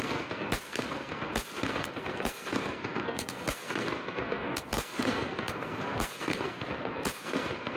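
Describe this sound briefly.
Salute firework battery firing.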